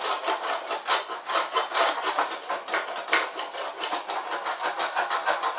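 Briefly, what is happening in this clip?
Block plane shaving the surface of a wooden 2x4 to smooth out cut notches.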